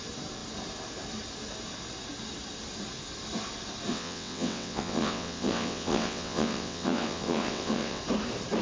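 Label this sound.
steam locomotive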